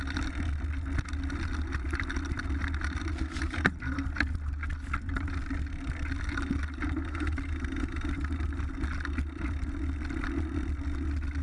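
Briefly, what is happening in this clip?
Mountain bike descending a rough forest trail, heard through the rider's action camera: a steady wind rumble on the microphone with constant rattling and knocks from the bike over the rough ground.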